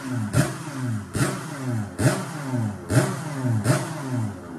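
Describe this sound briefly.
Yamaha RD 135 single-cylinder two-stroke with crankcase reed induction, kicked over again and again: about eight kicks in quick succession. Each kick gives a sharp pop and a short burst of engine note that falls away, as the methanol-fuelled engine tries to start on its first start but does not keep running.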